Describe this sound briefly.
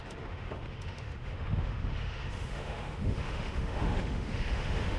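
Wind buffeting a GoPro microphone on a moving mountain bike, over a low rumble of tyres on a dirt trail.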